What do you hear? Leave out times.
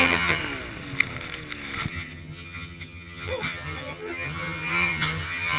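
Snowmobile engine revving hard in deep powder.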